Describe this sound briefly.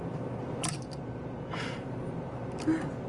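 A few short, sharp clicks and taps over a steady background hum.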